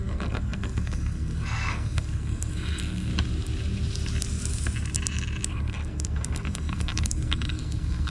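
Hot steel branding stamp burning into a sanded hickory axe handle: the wood sizzles and crackles with many small sharp pops as it scorches and smokes.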